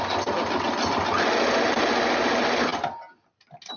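Brother electric sewing machine running, stitching through fabric. It gets louder just over a second in and stops about three seconds in, followed by a couple of faint clicks.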